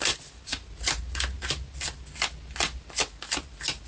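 A tarot deck being shuffled by hand: a run of faint, crisp card clicks, about three a second.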